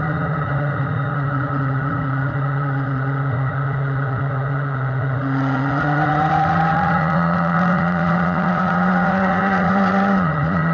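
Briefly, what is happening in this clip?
Honda Hornet 900's inline-four engine running under way, its note rising and falling with the throttle and dipping sharply at several gear changes. Wind rush on the onboard microphone comes and goes with the faster stretches.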